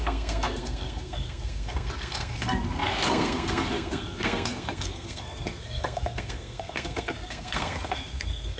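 Blue lovebirds moving about a wire cage: light scattered clicks, scratches and taps from feet on the wire, perch and wooden ledge and from pecking at a corn cob, with a few faint short chirps.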